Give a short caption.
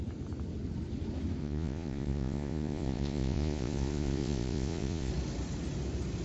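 A pack of box stock go-karts with single-cylinder Predator 212 engines racing past on a dirt track, their engines drawn out in a loud, steady drone that swells as the pack nears.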